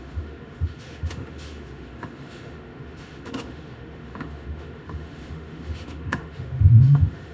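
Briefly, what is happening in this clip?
Kitchen knife slicing kimbap ham into strips on an end-grain wooden cutting board: irregular sharp taps of the blade against the wood.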